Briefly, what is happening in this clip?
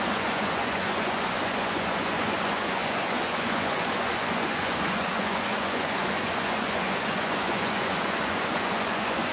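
Mountain stream pouring over rock slabs in a small cascade: a steady, even rush of water.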